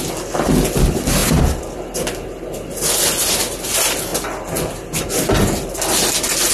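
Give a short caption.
Items in plastic packaging being handled and set down in and around a cardboard box: crinkling plastic and rustling, broken by scattered knocks and thumps.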